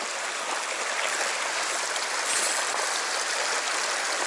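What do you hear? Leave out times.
Shallow stream water running over stones close by.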